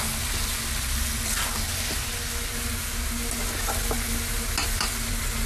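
Chicken curry pieces frying in masala in an iron kadai, sizzling steadily while a spatula stirs them. Two sharp knocks of the spatula against the pan come a little before the end.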